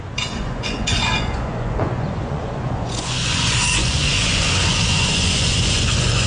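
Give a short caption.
Self-serve car wash high-pressure wand spraying water into a plastic bucket, whipping soap into suds.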